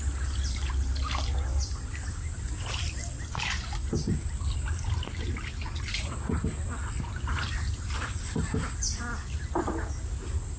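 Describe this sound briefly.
A wooden paddle dipping and pulling through still canal water from a small wooden boat: irregular light splashes, drips and trickles, with scattered sharp taps.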